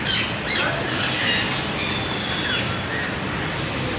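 Several short, high chirps and twitters from small birds, coming in quick separate notes over a steady outdoor background hum.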